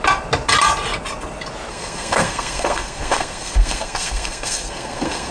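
Metal pot lids and pans clinking and knocking against one another and a stainless-steel pot-lid rack as they are slotted in. A few sharp clinks, the loudest about half a second in, then lighter scattered knocks.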